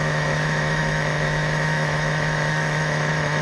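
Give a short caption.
A radio-controlled car's small engine idling at a steady, high buzzing pitch.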